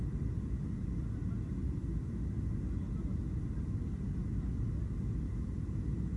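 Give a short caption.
Steady low rumble of engine and airflow noise inside the cabin of a Boeing 737-800 with CFM56-7B engines, heard from a window seat over the wing during the approach with flaps extended. A faint steady high tone runs above the rumble.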